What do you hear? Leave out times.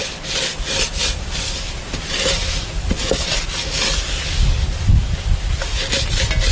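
Paper towel rubbing and scrubbing over the inside of a Firebox 10-inch fry pan in many quick strokes, wiping out cooking residue from the cooled pan.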